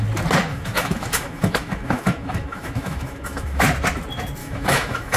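Irregular clicks and knocks of hand tools and plastic panel parts being handled while a ceiling cassette air conditioner is taken apart, with a few sharper knocks near the end.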